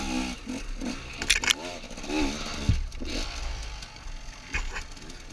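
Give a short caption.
Enduro dirt bike engine heard close up from the rider's helmet, revving up and down in short repeated bursts as it picks its way along a rocky trail. Occasional knocks and clatter come from the bike over the rocks.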